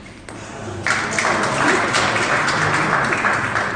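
Spectators applauding the end of a table tennis point, the clapping starting suddenly about a second in and thinning out near the end.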